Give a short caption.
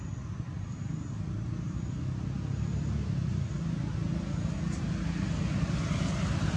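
Motor vehicle rumble growing steadily louder as it approaches.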